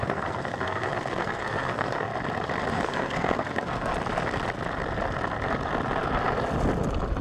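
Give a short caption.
Skateboard wheels rolling over rough ground, a steady rumble with rattles and clicks, with wind on the microphone.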